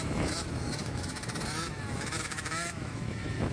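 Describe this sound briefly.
Dirt bike engines running on the move, pitch rising and falling again and again with the throttle, mixed with frequent short knocks and rushes of noise.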